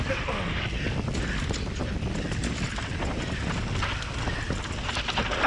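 Electric mountain bike rattling and clattering as it rides fast over a rough dirt singletrack, with a steady low rumble of tyre noise and wind on the microphone and many small knocks from the bumps. A short exclaimed "oh" comes at the very end.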